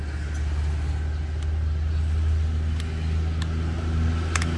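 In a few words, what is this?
engine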